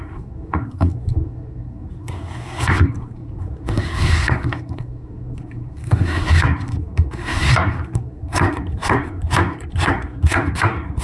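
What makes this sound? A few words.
knife chopping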